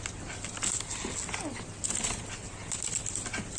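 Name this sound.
budgie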